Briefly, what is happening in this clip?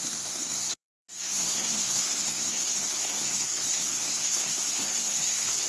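Steady rushing and splashing of a partly frozen waterfall, the water still falling through and behind its ice curtains into the pool below.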